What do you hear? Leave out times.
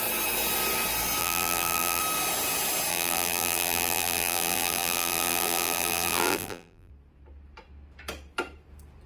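Pneumatic air ratchet running in two long steady whining runs with hissing exhaust air.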